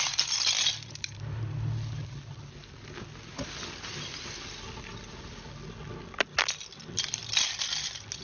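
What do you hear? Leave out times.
Brittle, thin shards of roasted Multani mitti (fuller's earth clay) clinking and crackling against each other as the heap is stirred and handled, in two main spells.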